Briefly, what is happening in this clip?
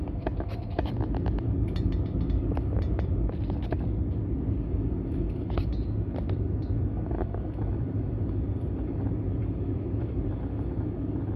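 Steady cabin rumble of an Airbus A320-200 airliner on approach, its engines and airflow heard from inside the cabin.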